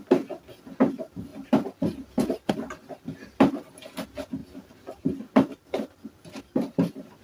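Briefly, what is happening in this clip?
Long plastic spatula stirring thick homemade liquid detergent in a plastic basin.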